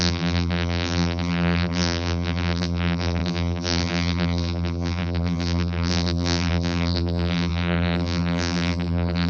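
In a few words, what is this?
birds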